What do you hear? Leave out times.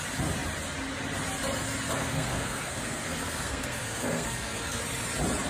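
Engel Auto-Seamer 516 duct seaming line running with a steady mechanical drone.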